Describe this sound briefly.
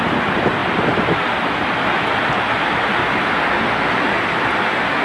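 Strong blizzard wind blowing steadily, an even rushing noise.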